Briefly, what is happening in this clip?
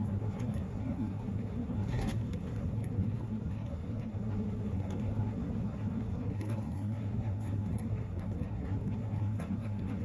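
Cab interior of a Daewoo goods truck on the move: the diesel engine running steadily at road speed with tyre and road noise.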